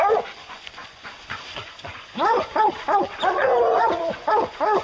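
Pack of English hounds baying at a treed black bear. One bark comes at the start, and after a short lull the dogs bark over and over, about two a second, with one longer drawn-out bark in the middle of the run.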